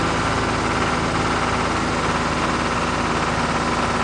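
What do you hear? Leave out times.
Engine idling steadily with a fine, even knock, like a diesel tractor at idle.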